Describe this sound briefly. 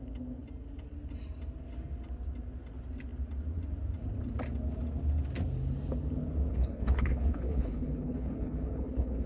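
Car engine and road noise heard from inside the cabin while driving, growing louder as the car picks up speed.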